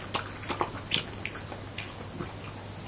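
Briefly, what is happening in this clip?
Dog eating from a plate on the floor: faint, irregular wet lapping and chewing clicks.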